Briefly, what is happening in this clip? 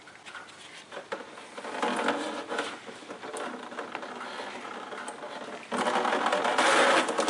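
Screwdriver turning a radiator's plastic drain plug, with faint regular clicks.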